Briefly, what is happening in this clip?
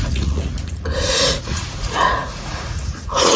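A person slurping thukpa noodles and broth close to the microphone, with chewing and mouth smacking in between. Several loud slurps stand out.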